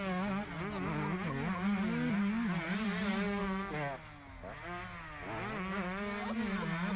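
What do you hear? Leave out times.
Two 125cc two-stroke dirt bikes ridden slowly in tight turns in sand, their engines revved and blipped on and off so the pitch keeps rising and falling.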